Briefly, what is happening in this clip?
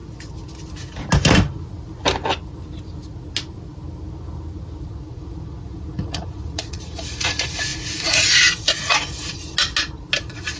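Hard plastic Mr. Potato Head toy parts clicking and knocking as they are handled, set down and pushed into the hollow plastic potato body. The knocks are scattered and irregular.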